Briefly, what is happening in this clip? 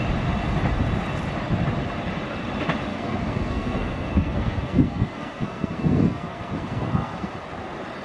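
Diesel-electric locomotive hauling a passenger train past: the engine drone grows louder as it approaches.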